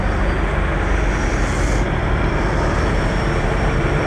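Semi-truck diesel engines idling close by: a steady, loud rumble with no break.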